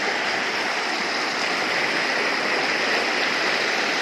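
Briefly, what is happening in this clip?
Shallow mountain river rushing over stones and boulders in white-water rapids.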